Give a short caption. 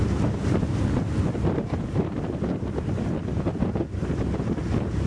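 Strong wind buffeting the microphone on the open deck of a fast ferry under way, over the rush of water from the boat's wake.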